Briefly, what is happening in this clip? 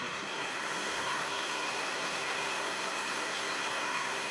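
Gas torch flame burning with a steady hiss, keeping a graphite ingot mold hot for a silver pour.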